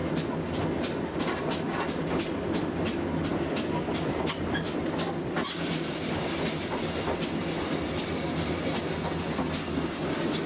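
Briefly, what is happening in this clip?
A steam locomotive running, heard from its footplate: a steady running noise with a rapid clatter of the wheels over the rail joints.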